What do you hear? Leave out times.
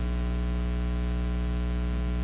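Steady electrical mains hum and buzz with a little static, broken by a few faint knocks.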